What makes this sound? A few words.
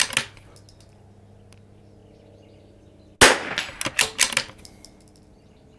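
rifle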